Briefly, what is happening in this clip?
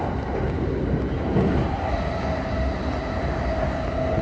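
Yokosuka Line electric commuter train running at speed, heard from inside the car: a steady whine over the rumble of the wheels on the rails. There are a few brief louder surges.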